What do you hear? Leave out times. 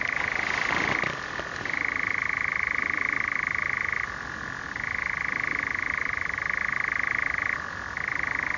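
European nightjar churring.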